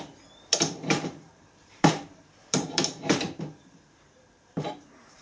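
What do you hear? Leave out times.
Irregular metallic clinks and knocks of steel fittings and a hand tool against a brass pressure gauge's threaded inlet as a PTFE-taped parallel fitting is screwed in and tightened.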